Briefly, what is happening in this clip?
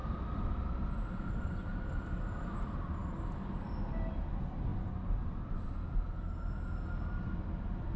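An emergency vehicle siren over steady city traffic rumble.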